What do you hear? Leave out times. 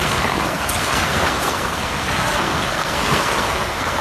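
Fast-flowing river water rushing steadily, with a few light crunches of footsteps on dry leaf litter.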